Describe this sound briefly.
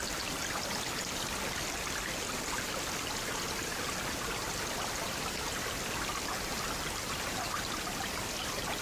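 Small forest stream running over stones: a faint, steady babble of water.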